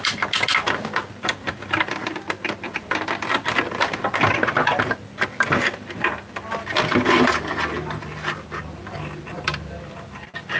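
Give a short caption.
Hands handling and fiddling with an intruder alarm panel: a run of irregular clicks, taps and scrapes.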